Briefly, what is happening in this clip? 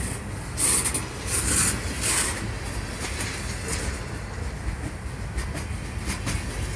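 Freight train cars (tank cars and covered hoppers) rolling past close by: a steady rumble of steel wheels on rail.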